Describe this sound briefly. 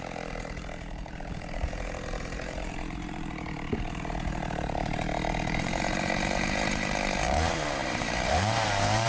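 Stihl two-stroke chainsaw running at full throttle.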